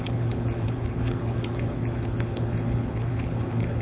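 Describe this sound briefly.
Prairie dog chewing a dry snack held in its front paws: a constant run of small crisp crunches and clicks. A steady low hum lies underneath.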